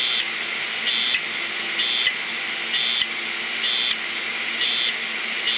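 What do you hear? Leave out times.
Open 500 GB Maxtor hard drive whining at a high pitch as its platters spin up.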